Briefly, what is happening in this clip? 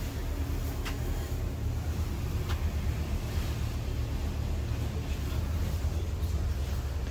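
A passenger ferry's engines heard inside the cabin as a steady low rumble and hum while under way.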